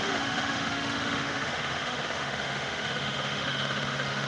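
A motor vehicle engine idling with a steady low hum; its note changes about one and a half seconds in.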